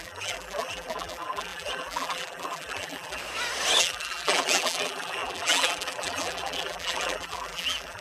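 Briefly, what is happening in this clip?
Radio-controlled monster truck running freestyle on a dirt track: its motor and drivetrain whine as it revs up and down, with tyres scrabbling and a few knocks.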